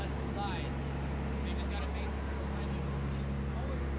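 Steady low drone of a sportfishing boat's engines running under way at sea, with an even hum that does not change.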